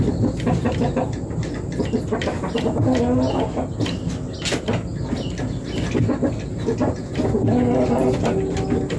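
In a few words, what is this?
chicken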